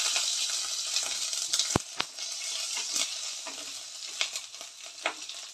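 Green chillies and mustard seeds sizzling and crackling in hot oil in a kadhai, stirred with a wooden spatula; the sizzle fades steadily. Two sharp clicks come about two seconds in, then scattered pops.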